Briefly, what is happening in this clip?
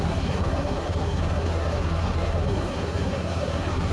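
Engine of a 2017 Hustler 52-inch zero-turn mower running steadily.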